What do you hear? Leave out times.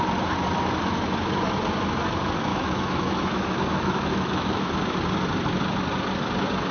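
Diesel engine of a medium-size intercity bus running steadily at close range.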